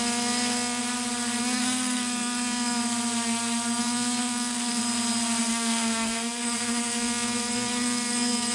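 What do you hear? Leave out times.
Multirotor camera drone's motors and propellers whining steadily, the pitch wavering slightly as it manoeuvres.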